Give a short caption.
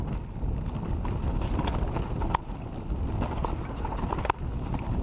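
Wind on the microphone over the rumble of knobby tyres on a dirt trail, with frequent knocks and clatter from a Giant Reign full-suspension mountain bike ridden fast downhill over bumps.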